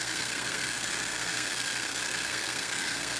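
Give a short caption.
Royal sewing machine stitching fast and steadily during free-motion machine embroidery of hooped cotton cloth.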